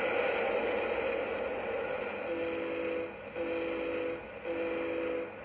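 Lighthouse figurine's sound chip playing recorded ocean sounds through a small speaker: a wash of surf, then about halfway through three foghorn blasts. Each blast is a steady low two-tone horn note just under a second long, with short gaps between them.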